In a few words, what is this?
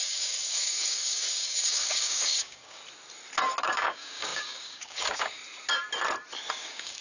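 aerosol spray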